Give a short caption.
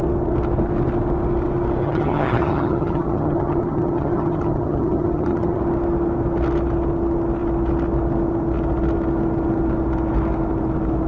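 Car driving, heard from inside the cabin.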